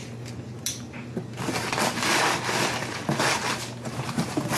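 Crumpled kraft packing paper rustling and cardboard box flaps being folded shut, in several bursts of crinkling, with a sharp click a little under a second in.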